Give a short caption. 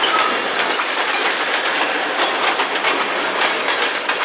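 Freight train of tank cars rolling past.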